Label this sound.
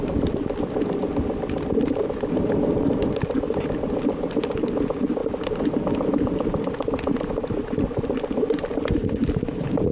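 underwater water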